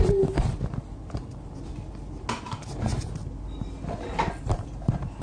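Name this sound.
baby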